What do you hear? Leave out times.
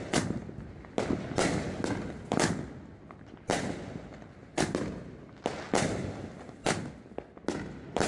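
Shogun Fireworks Crown Jewels 500-gram firework cake firing a long volley of shots.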